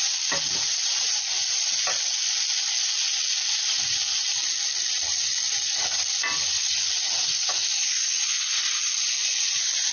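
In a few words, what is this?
frying food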